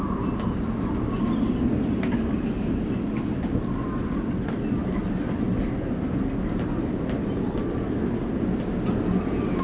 workum, het zool: marina, berth h - the city, the country & me: marina, aboard a sailing yacht
wind flaps the tarp
the city, the country & me: july 18, 2009
Workum, The Netherlands